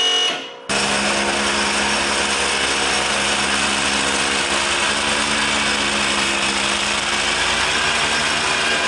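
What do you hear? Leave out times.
Steady high-pitched motor whine while the hydraulic ram under the mower frame retracts.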